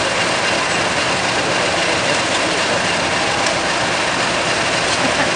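Class 50 diesel locomotive's English Electric 16-cylinder engine idling steadily while the locomotive stands at the platform.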